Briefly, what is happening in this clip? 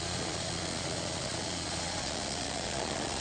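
Steady mechanical running noise with a low hum, like machinery or a power tool running without a break.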